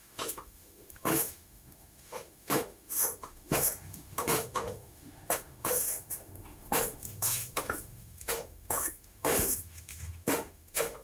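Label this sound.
cooking pot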